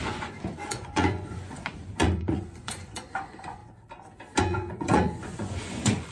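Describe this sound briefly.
A gas burner being worked back into its slot in a steam boiler's burner compartment, metal on metal.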